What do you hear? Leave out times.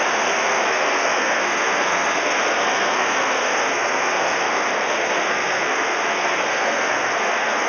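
Shallow rocky river running over boulders.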